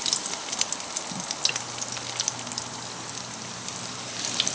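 Parmesan-crusted chicken breasts frying in hot olive oil: a steady sizzle with fine crackling, which grows louder near the end as a second breast is lowered into the oil.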